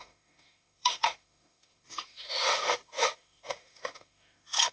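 Ring-pull lid on a metal tin of wet cat food being opened by hand: two sharp clicks about a second in as the tab is lifted, a short scraping tear of the lid, then more clicks, the loudest near the end.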